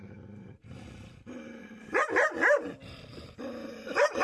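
A dog growling low at its own reflection in a mirror, breaking into barks: three quick barks about two seconds in and two more near the end.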